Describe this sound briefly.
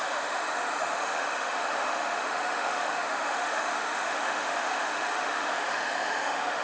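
Handheld hot-air blower running steadily: an even rush of air over a constant hum. It is warming Sno-Seal wax so that the wax melts into the leather of work gloves.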